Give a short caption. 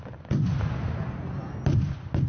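Aerial fireworks shells bursting: five sharp booms, each trailing off in a low rumble.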